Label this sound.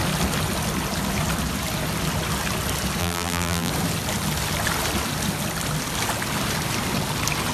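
cast net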